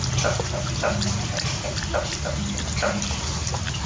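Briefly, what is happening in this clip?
A puppy lapping and slurping watery rice from a plastic basin.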